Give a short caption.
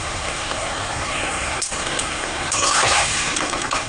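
A metal spatula stirring and scraping bottle gourd greens and fried potato pieces in a metal wok over a faint steady sizzle.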